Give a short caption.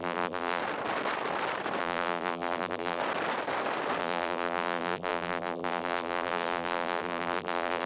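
Steady loud rush of wind and running noise from a moving regional passenger train, heard at an open carriage window with the air buffeting the microphone.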